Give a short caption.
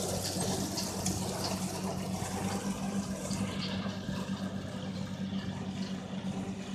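100-horsepower Fiat tractor engine running while a Czarna Białostocka manure spreader's chain-driven beaters fling manure out the back, giving a steady rushing noise over the engine hum.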